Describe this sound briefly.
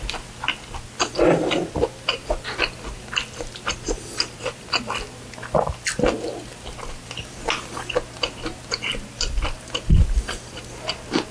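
Close-miked chewing and mouth sounds of a person eating braised pork belly adobo and rice by hand: many sharp, irregular smacks and wet clicks.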